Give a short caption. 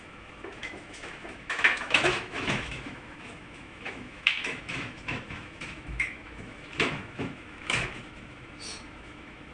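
Irregular clicks and knocks of an aluminium-framed kitchen cabinet door and its hardware being handled and fitted.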